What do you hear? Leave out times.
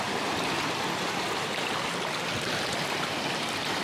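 Steady rushing noise of sea surf and wind at the shore.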